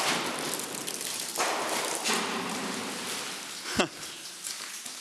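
Rustling, scraping noise of movement over loose rock and rubble in a mine tunnel with the camera handled close, in two long stretches, then a sharp thump about four seconds in.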